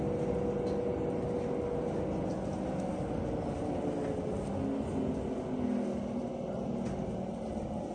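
NefAZ 5299 city bus with a Weichai WP7NG260E51 compressed-natural-gas engine, heard from inside the cabin while driving: a steady engine hum over low road rumble, its pitch shifting as the engine speed changes.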